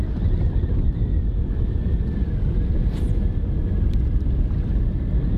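Wind buffeting the microphone on an open boat, a steady heavy rumble, with a faint steady high whine underneath and a brief high swish about three seconds in.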